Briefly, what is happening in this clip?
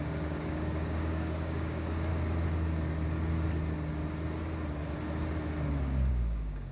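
Engine of the moving vehicle carrying the camera through city traffic, running loud and steady. Its pitch climbs slowly as it speeds up.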